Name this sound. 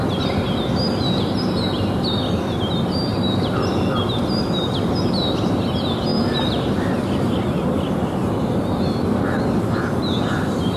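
songbird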